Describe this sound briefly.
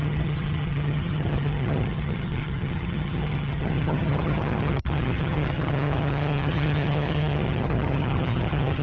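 Motorcycle engine running hard on a race circuit, heard from a camera on the bike and mixed with wind rush; its pitch rises in short bursts of throttle several times.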